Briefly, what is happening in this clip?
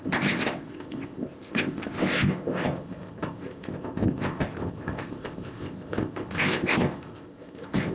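Irregular plastic and metal clicks, knocks and rattles of hands working an optical drive and its blue plastic drive bracket loose from a Dell Precision T5500 workstation's drive bay.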